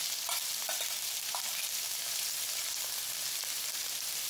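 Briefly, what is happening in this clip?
Diced celery, ginger and red chilli sizzling in hot oil in a wok, with a wooden spatula scraping and tapping the pan many times.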